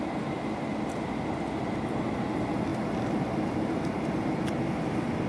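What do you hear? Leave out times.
Steady cabin noise of a flydubai Boeing 737 on approach: the even rush of jet engines and airflow past the fuselage.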